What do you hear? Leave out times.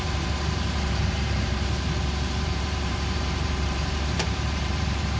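John Deere 4855 tractor's six-cylinder diesel engine running steadily, heard inside the cab, while it drives the grain cart's unloading auger.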